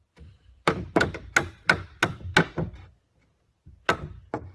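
Hammer blows on wood: six sharp strikes at about three a second, a short pause, then two more, knocking off a small piece of the board.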